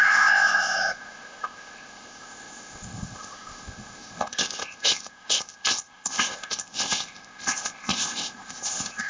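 A chicken calls once near the start, a single pitched call about a second long that falls slightly in pitch. From about four seconds in comes a fast, irregular clicking and rustling: raw crab pieces in a metal pot being tossed and mixed by hand with spice powders.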